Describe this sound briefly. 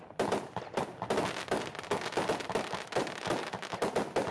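Jorge Tarantula 100-shot, 20 mm rapid-fire firework battery going off: a continuous train of sharp shots and bursts.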